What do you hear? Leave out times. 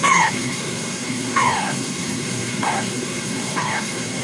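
Three-week-old kittens mewing.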